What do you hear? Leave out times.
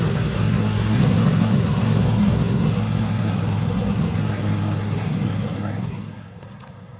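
An engine running steadily at a constant pitch.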